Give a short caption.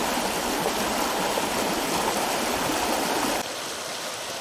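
A shallow stream running over rocks.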